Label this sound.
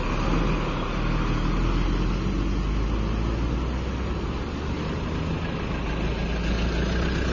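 bus engine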